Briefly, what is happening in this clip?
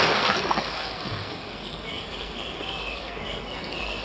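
Outdoor ambience with faint bird chirps.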